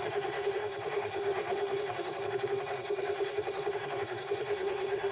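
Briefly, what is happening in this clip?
Electric mixer motor running steadily at one speed, a constant humming whine.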